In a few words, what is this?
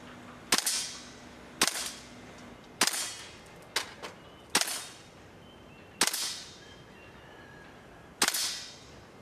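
airsoft rifle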